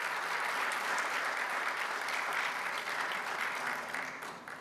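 Audience applauding, a dense steady clapping that thins and dies away over the last second or so.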